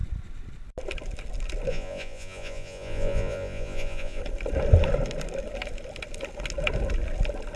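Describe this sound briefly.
Water moving around a camera at the surface.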